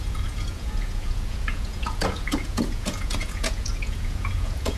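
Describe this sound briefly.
Water dripping and splashing in a ceramic bowl as fingers dabble in it.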